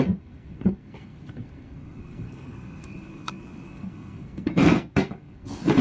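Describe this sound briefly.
Metal parts of a truck power take-off clinking and knocking as they are handled and fitted into the cast housing. The sharp clicks come at irregular moments.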